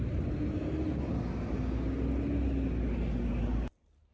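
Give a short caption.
Loud, steady low rumble of a vehicle in motion, with a faint hum that wavers in pitch.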